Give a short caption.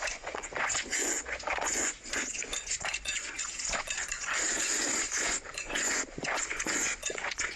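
Close-miked eating sounds of spicy noodles: loud slurping and chewing, a dense unbroken run of short wet smacks and sucks.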